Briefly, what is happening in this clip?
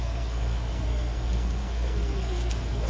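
Newborn puppies giving faint squeaks and whimpers.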